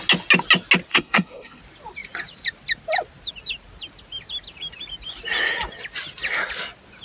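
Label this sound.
francolin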